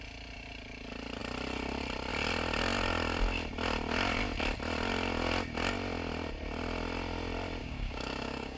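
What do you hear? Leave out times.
Quad bike (ATV) engine running and revving as it rides a rough dirt trail, with clatter over bumps.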